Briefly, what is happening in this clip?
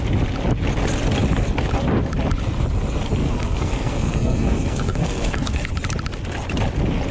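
Wind buffeting a GoPro's microphone as a Giant Trance X 29 full-suspension mountain bike descends a rough trail at speed, over a steady rumble of tyres on dirt and stones. Irregular clatters and knocks come from the bike's chain and frame hitting bumps.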